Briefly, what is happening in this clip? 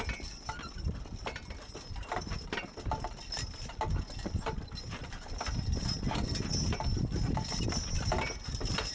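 A team of Belgian draft horses pulling through snow: steady hoofbeats with the harness chains and hardware jingling and clinking.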